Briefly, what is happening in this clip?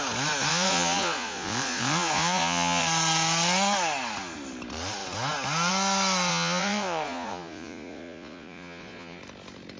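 Two-stroke chainsaw cutting through brushy deadfall, revving up into each cut and dropping back to idle between cuts, again and again.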